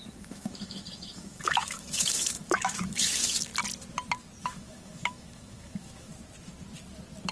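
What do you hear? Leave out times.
Water and wet soil being worked by hand around seedlings in a planting hole: small drips, splashes and soft taps.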